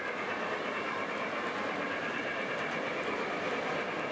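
O gauge model freight train's flatcars rolling past on three-rail track, a steady sound of metal wheels running on the rails.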